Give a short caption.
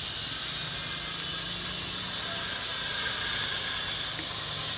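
A steady low engine hum over a continuous rushing noise from the fast-flowing river, both unbroken throughout.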